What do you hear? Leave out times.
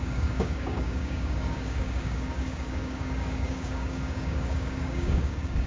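Interior running noise of a Nova Bus LFS city bus under way: a steady low engine and drivetrain rumble with a constant hum, plus road noise.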